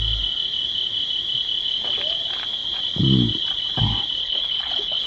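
A steady high-pitched insect chorus with a few low thumps, and splashing near the end as a fish thrashes at the surface of the weed-covered water.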